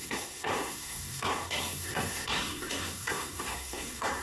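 A spatula knocking and scraping against the bottom and sides of a heavy aluminium pot as onion and garlic are stirred in sizzling butter: sharp, irregular clacks, about two a second, over a steady sizzle.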